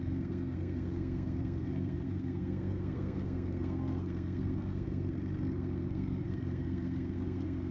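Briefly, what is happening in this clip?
Two Pro Street drag motorcycle engines, one a Suzuki Hayabusa, idling together at the starting line.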